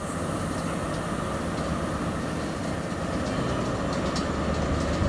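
InterCity 125 (HST) diesel train moving slowly along the platform: a steady low engine hum and rumble that grows slightly louder.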